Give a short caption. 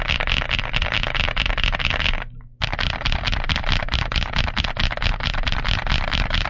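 Fast typing on a stock Gamakay TK75 Pro aluminum 75% mechanical keyboard with KTT Hyacinth linear switches and double-shot PBT Cherry-profile keycaps: long runs of rapid keystrokes broken by short pauses.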